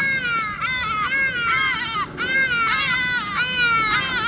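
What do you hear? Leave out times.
Animal calls from several voices overlapping.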